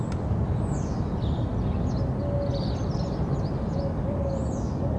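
Outdoor ambience: a steady background hum and hiss with small birds chirping again and again.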